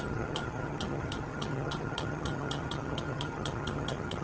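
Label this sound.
metal tapping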